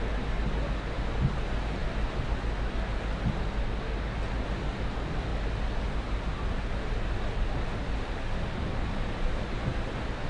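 Steady, even wash of indoor swimming pool noise: the splashing of swimmers doing lengths in several lanes, blended into one continuous sound.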